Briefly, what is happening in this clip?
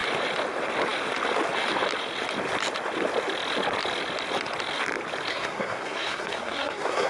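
Fishing reel ratcheting and clicking rapidly during the fight with a hooked coho salmon, the drag giving line as the fish runs, over the wash of the river.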